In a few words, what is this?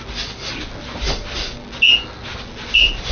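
round timer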